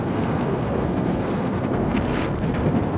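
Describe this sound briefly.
Wind buffeting the microphone from a moving Jeep, a steady loud rush over the engine and tyre noise on the road.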